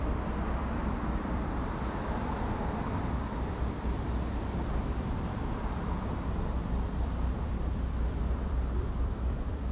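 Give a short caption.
City street traffic.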